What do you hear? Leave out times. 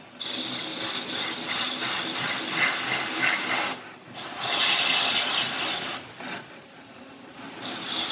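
Airbrush spraying paint: three bursts of hissing air.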